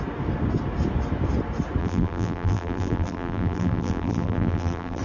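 A needle tool scratching and scraping into a firm clay vase, a run of short, irregular dry scrapes as the clay is carved away as dust.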